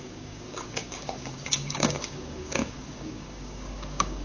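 A dog's claws clicking and tapping on wooden floorboards as it shifts its feet, a handful of scattered light clicks.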